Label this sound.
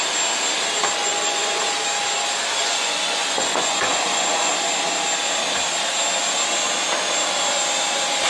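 vacuum cleaner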